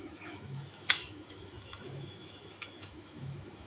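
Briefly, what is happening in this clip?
Plastic clicks and snaps as a Nokia C1-01 feature phone's circuit board and keypad frame are pried out of its housing by hand: scattered small ticks.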